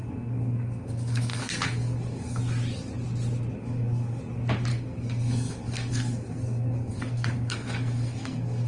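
Origami paper being folded and creased by hand: soft rustles with sharper crinkles about one and a half, four and a half, six, and seven and a half seconds in. Under them runs a low hum that swells and fades about once every three-quarters of a second.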